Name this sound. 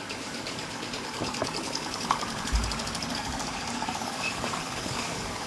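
toy steam engine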